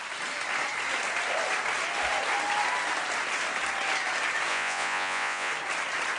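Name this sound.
audience applause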